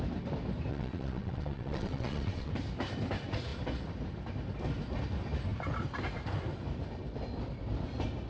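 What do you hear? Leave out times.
Passenger train coaches running along the track, heard from an open coach door.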